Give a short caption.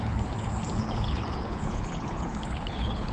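Small birds chirping now and then over a steady low rumble.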